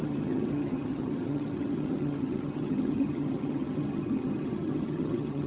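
Electric air blower running steadily, a loud, even rush of air and motor noise, blowing on long wet hair to dry it.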